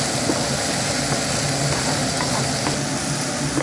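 Chopped onion and sliced garlic sizzling in hot olive oil in a nonstick frying pan, stirred with a wooden spoon that scrapes and knocks against the pan. There are a few sharp clicks, the loudest just after the start and another near the end.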